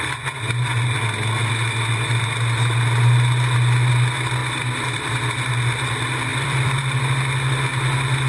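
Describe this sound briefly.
Open-wheel dirt race car engine running hard at racing speed, heard onboard close to the car. Its level swells and eases repeatedly as the throttle is lifted and reapplied through the turns.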